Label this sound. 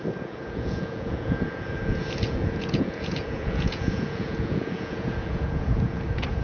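diesel locomotive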